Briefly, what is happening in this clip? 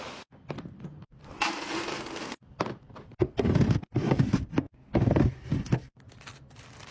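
Crinkling plastic snack wrappers and light clatter as packaged snacks are handled and dropped into clear plastic storage bins.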